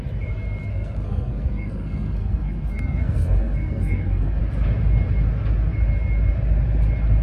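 Low rumble of motor-vehicle traffic on the street, growing louder about halfway through, with a faint high beep repeating roughly once a second.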